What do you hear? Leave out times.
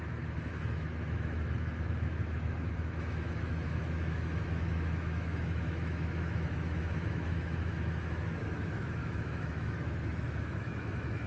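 Scania K380's rear-mounted DC12 inline-six diesel running in a steady drone.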